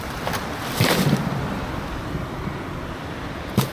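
A bag of ice cubes rustling and crunching as it is pushed into a plastic ice chest, loudest about half a second in, with a sharp knock near the end, over steady wind and surf noise.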